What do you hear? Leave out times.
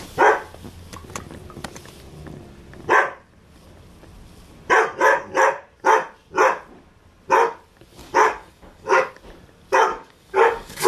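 Dog barking over and over in runs of quick, sharp barks.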